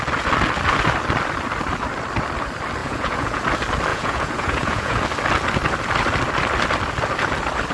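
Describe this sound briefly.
Steady wind rush buffeting the microphone at around 80 km/h on a Yamaha Crypton S, with road and engine noise underneath.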